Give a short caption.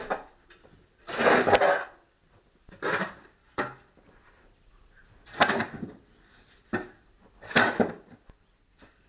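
Snow shovel scraping and scooping snow into a tractor's steel front-loader snow bucket, in about a dozen short strokes at irregular intervals.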